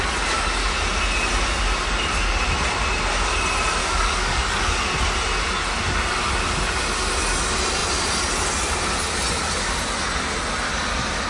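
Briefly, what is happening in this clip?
Mixed freight train of container and tank-container wagons rolling past: a steady, continuous rumble of wheels on rail. A faint high squeal runs through it and slowly drops in pitch.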